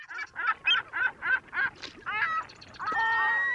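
Goose honking: a quick run of about seven short honks, then a couple of gliding calls and one long held honk at the end.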